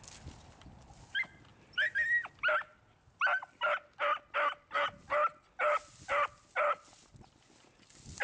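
Hunting beagle giving tongue on a scent track: a run of short, ringing barks, about two a second, starting about a second in, with one last bark near the end.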